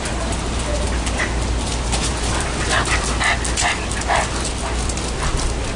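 Dogs yipping while playing: a quick run of short, high yips about halfway through.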